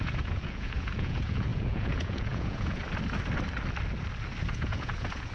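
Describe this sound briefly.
Mountain bike riding fast down a loose gravel and dirt trail.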